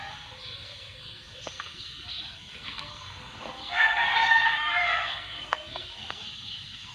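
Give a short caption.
Rooster crowing: four long crows.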